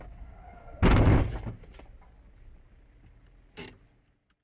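Car collision heard from the dashcam car: a low driving hum, then a loud crash about half a second in that dies away quickly, a shorter sharp knock about three and a half seconds in, and the sound cuts off abruptly soon after.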